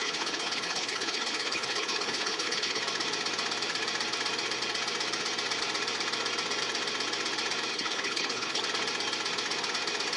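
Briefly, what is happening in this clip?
Steady, fast mechanical clatter of a film projector running, unchanged throughout: the mechanism noise of old silent home-movie film being played back for transfer.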